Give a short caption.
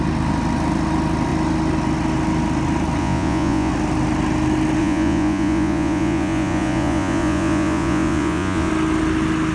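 Hurricane X3 stand-on leaf blower running steadily as it blows leaves, its engine and fan making a constant loud drone with a steady whining tone.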